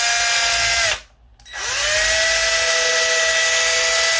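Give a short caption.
Cordless drill driving a screw through the broken plastic mount of a robot vacuum's wheel module.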